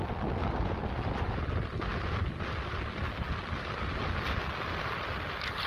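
Sea waves breaking and washing up a pebbly shore, with wind buffeting the microphone in low rumbling gusts.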